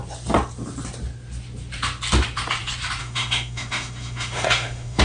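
Picture frame being handled while its backing board is pressed in: a few light clicks and scrapes, with one sharper knock near the end.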